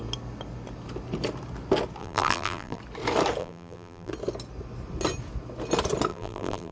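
Loose metal hand tools and sockets clinking and rattling against each other as they are handled, in irregular short bursts.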